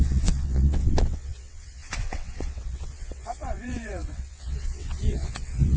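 Wind buffeting the microphone outdoors, strongest in the first second and a half and again near the end, with a few sharp knocks and a short burst of a voice near the middle.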